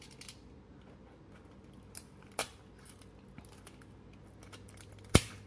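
Scattered light clicks and taps from handling a small cardboard box and a utility knife, with one sharp click near the end, as the knife is brought to the box's tight seal.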